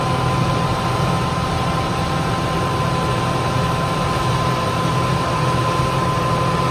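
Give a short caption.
Large farm-machinery engine running at a steady speed.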